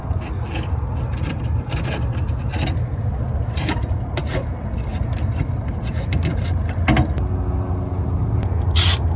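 Scattered light clicks and knocks of metal parts being handled, then a cordless drill starting up about two thirds of the way in and driving a bit into the awning arm's clevis to clean its rusty threads: a steady motor whine followed by loud scraping with squeals near the end.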